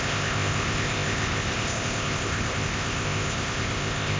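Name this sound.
band sawmill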